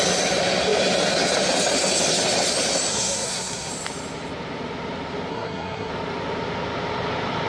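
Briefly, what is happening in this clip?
Freight train rolling by: the steel wheels of loaded tank and hopper cars rumble and clatter over the rails.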